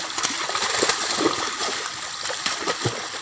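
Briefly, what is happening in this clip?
Netted fish thrashing at the surface of shallow water while men wade and grab among them with their hands. The result is continuous, irregular splashing and sloshing.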